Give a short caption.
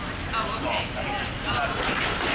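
Indistinct talk of several people in the background, over a steady low rumble of outdoor noise.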